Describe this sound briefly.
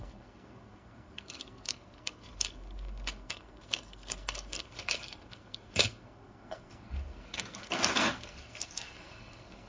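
Hard plastic parts of a 1:24 Maisto Ferrari Enzo die-cast model being handled and pressed together.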